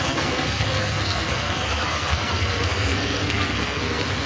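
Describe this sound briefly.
A model freight train running past on layout track, a steady rumble of motor and wheel noise.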